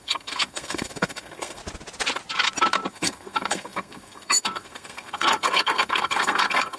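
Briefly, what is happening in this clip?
Small steel parts clicking and clinking in quick runs of taps as chain sprockets, bolts and a shaft are handled and fitted on a sawmill frame.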